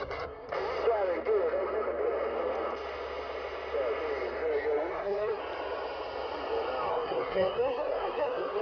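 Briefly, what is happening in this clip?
CB radio speaker playing received skip: a hiss of band noise with faint, warbling, garbled voices from distant stations.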